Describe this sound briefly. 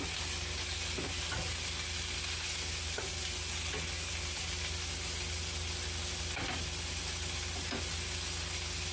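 Broccoli and beef sizzling in a frying pan.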